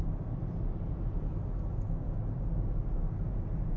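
Steady low rumble of road noise from moving traffic.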